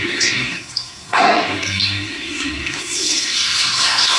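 Besan-battered fish lowered into hot oil in a karahi: the oil starts sizzling suddenly about a second in, then keeps up a steady hissing sizzle around the frying fish.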